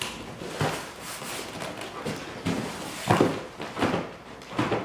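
Cardboard handling: a boxed incubator is slid and lifted out of its cardboard shipping carton, with cardboard rubbing and scraping and several dull knocks, the loudest about three and a half seconds in.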